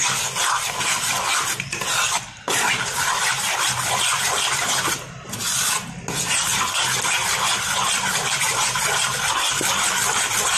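A spoon beating eggs into chocolate cake batter by hand, scraping rapidly round a bowl, with brief breaks about two and five seconds in.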